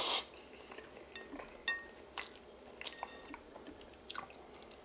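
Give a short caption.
Close-miked eating of pork-bone soup and radish kimchi: wet chewing with many crisp crunches from crunchy seokbakji radish.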